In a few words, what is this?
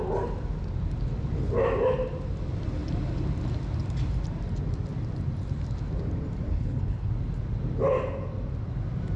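animal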